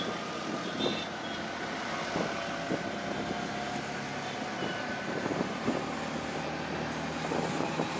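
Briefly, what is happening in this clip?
Auto-rickshaw engine running steadily under way, heard from inside the open passenger cabin, with road noise and scattered knocks and rattles from the body.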